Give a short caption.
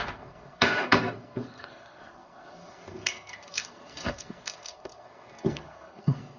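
Metal tongs clattering against a stainless-steel pan while lifting sausages out of the water: a series of sharp knocks and clinks.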